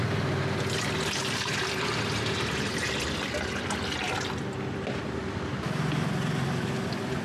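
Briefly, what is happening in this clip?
Fruit juice poured from a plastic jug into plastic bottles, the liquid running and splashing as the bottles fill, in several pours.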